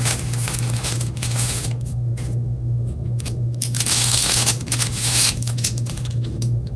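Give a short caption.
Thin frosted wrapping sleeve crinkling and rustling as hands pull a pair of sunglasses out of it, in many short bursts.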